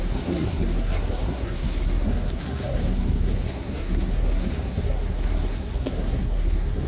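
Crowd murmuring and talking quietly in the open air over a steady low rumble, with a faint click or two.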